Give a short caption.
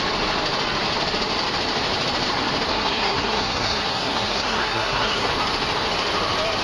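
Big Thunder Mountain Railroad mine-train roller coaster running along its track: a steady, loud rush and rumble of the cars, with a few brief voices of riders over it.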